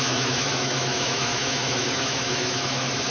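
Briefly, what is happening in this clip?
Pressure washer running steadily, a hum under the hiss of its water jet blasting manure off a concrete shed floor.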